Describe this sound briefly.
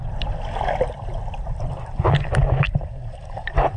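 Water sloshing and splashing close to the microphone, with a heavy constant low rumble and many short, sharp splashes scattered throughout.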